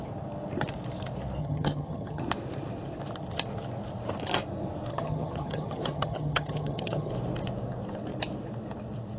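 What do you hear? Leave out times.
Scattered small clicks, taps and rattles of a tool and small metal and plastic parts as the motor is unscrewed and pulled out of an RC buggy's plastic gearbox.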